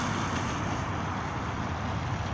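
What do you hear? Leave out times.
A car driving past close by.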